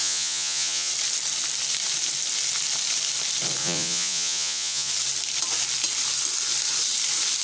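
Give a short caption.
Pork frying in hot oil with onions in an aluminium wok: a steady sizzle with a few spatula scrapes.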